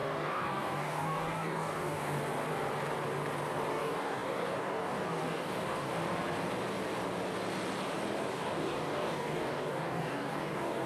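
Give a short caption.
A pack of superstock stock cars racing: several engines running at once, their revs rising and falling in waves as the cars go round the track.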